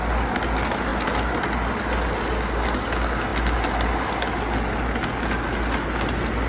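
Model train running past on its track: wheels and motor giving a steady rolling whir with many small clicks as the cars go over the rail joints, over a constant background hiss and low hum.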